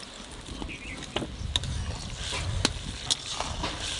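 A steel spoon stirring boiling water and spices in an aluminium kadai: sloshing and bubbling, with about four sharp clinks of the spoon against the pan.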